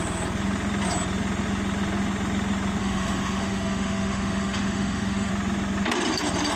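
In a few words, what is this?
flail mower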